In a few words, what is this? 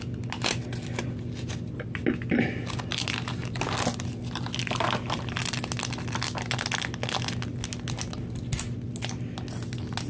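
plastic wrapper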